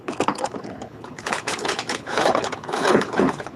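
A cardboard box and a stiff clear plastic clamshell tray being handled and pulled apart, giving a dense crinkling and crackling with many sharp clicks.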